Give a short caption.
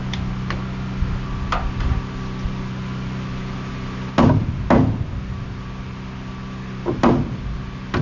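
Hammer driving nails into wooden roof framing: a couple of blows.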